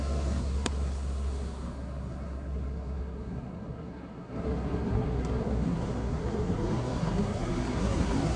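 Erupting Cumbre Vieja volcano on La Palma, its lava fountain giving a continuous deep rumbling roar. About four and a half seconds in, the roar turns louder and more hissing.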